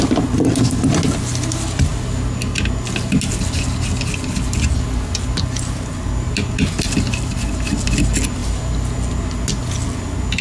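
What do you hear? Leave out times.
Scattered clusters of small clicks, taps and light metallic clinks as a Logitech G502 gaming mouse is taken apart by hand: a screwdriver working screws out of its circuit board and the board being handled and lifted from the plastic shell. A steady low hum runs underneath.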